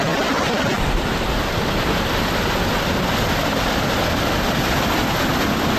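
Rain-swollen hillside stream rushing steadily over rocks in whitewater, with a brief low thump about half a second in.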